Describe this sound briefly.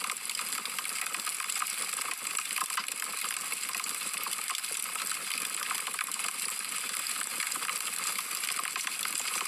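Wood fire crackling: a steady stream of small, sharp snaps and pops from burning logs, with no low rumble.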